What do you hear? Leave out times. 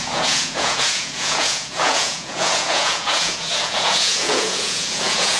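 Broom bristles brushing paint across a canvas in quick, repeated back-and-forth strokes.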